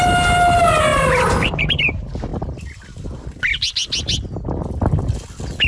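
An African elephant trumpets for about two seconds, the call dropping in pitch as it ends. Short bird chirps follow three times.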